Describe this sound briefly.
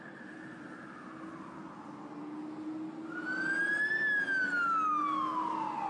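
Fire truck siren wailing.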